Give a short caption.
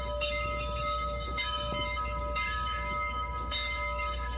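The bell of steam locomotive Southern Railway No. 4501 ringing in regular strokes while the engine rolls slowly past, with the low rumble of the moving train underneath.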